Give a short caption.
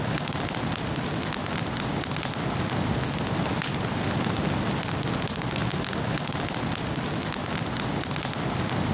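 Fire crackling: a faint, steady hiss with frequent, irregular sharp pops and snaps.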